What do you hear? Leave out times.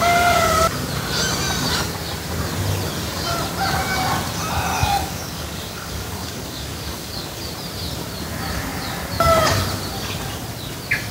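Roosters crowing several times, each crow a held, pitched call, with shorter high bird chirps in between.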